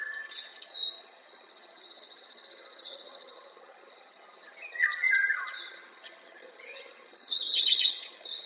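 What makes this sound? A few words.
birds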